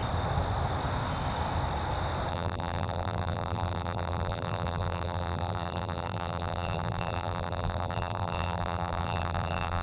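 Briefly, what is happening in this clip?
Field ambience: a steady, high-pitched chorus of calling insects, over a faint low rumble.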